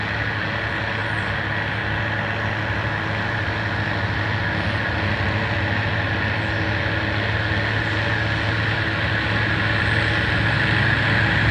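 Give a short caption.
Diesel engine and spinner spreader of a lime-spreading floater buggy running steadily under load, growing louder as the machine comes closer.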